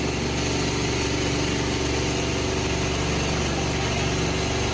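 A boat's engine running steadily and loud, with an even, unchanging hum.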